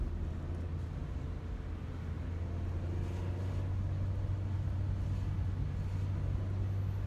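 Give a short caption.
Car engine heard from inside the cabin, idling steadily while stopped.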